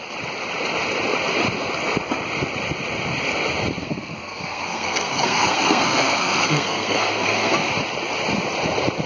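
Seawater washing and splashing over shoreline rocks in small breaking waves, a continuous rushing wash that grows louder about halfway through.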